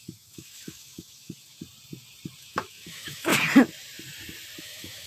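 Wet spice paste of garlic, ginger, chilli and turmeric sizzling in an aluminium kadhai: a steady hiss with soft pops about three to four times a second. A short clatter about three and a half seconds in is the loudest sound.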